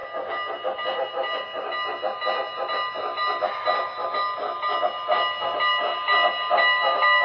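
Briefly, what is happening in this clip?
Model steam locomotive sound from an HO scale Norfolk and Western Class A.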